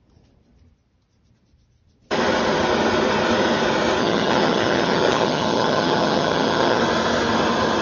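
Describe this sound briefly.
Handheld butane kitchen torch blowing its flame in a steady hiss as it sears pufferfish fillets.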